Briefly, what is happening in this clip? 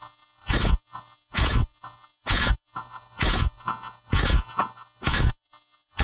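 Automatic disposable face mask making machine running.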